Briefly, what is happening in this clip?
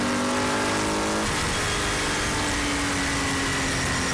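Palmer Jaguar JP-LM race car's engine at speed, its pitch rising and falling with several gear changes, heard from the open cockpit with wind rushing over it.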